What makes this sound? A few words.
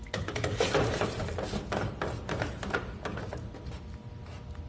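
water filter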